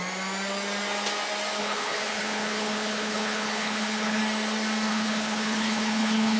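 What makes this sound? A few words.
orbital sander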